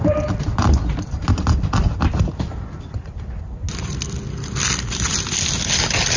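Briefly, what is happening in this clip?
A large chef's knife scraping along a whole carp on a wooden cutting board.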